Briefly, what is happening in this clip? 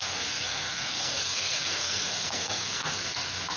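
Onion-tomato masala sizzling steadily as it fries in a non-stick pot.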